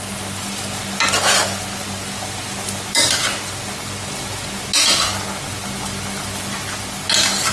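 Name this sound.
stirring pot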